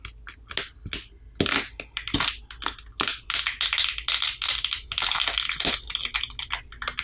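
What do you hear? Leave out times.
Adhesive under a smartphone battery crackling and tearing as the battery is pulled and pried free of the phone's frame.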